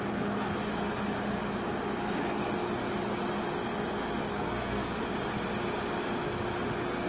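Steady engine drone with a low, even hum and no change in level.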